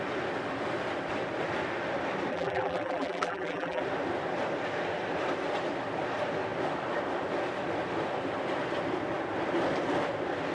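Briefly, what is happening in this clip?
Gatiman Express passenger coaches running at speed over a steel truss bridge, heard at an open coach door: a steady noise of wheels on rails with air rushing past.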